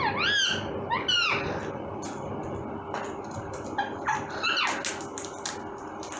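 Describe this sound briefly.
Rose-ringed parakeets calling and pecking.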